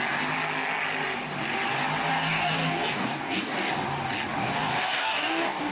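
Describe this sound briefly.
Monster truck's supercharged V8 engine revving hard, its pitch rising and falling, over the steady noise of a stadium crowd.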